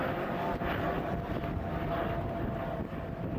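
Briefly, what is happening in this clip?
Jet airliner flying overhead, its engines a loud, steady rush of noise.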